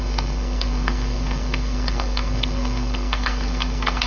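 Typing on a computer keyboard: irregular light key clicks, a quick run of them near the end, over a steady low hum.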